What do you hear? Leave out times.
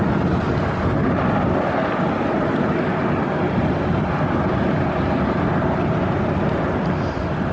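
Chemical tanker's engine running with a steady low drone as the ship passes close by. Gusts of wind buffet the microphone now and then.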